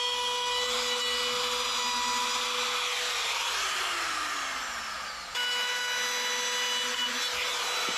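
Small handheld rotary tool fitted with a rotary rasp bit, running at a high steady whine while grinding out rotten wood, with a rasping scrape under it. Its pitch sags for a couple of seconds as the bit bites in, then jumps back up a little past halfway.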